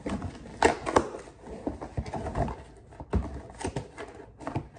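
Cardboard shipping box being handled and turned over: irregular knocks and rustles of the cardboard, with two sharp knocks about a second in.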